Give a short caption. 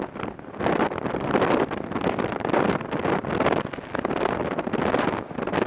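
Wind rushing and buffeting over the microphone of a BMW F650 motorcycle on the move, with the bike's running and road noise beneath. The loudness rises and dips unevenly throughout.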